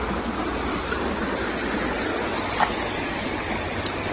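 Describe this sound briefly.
Shallow stream water running steadily over bedrock and gravel, a continuous babbling rush, with a few faint clicks scattered through it.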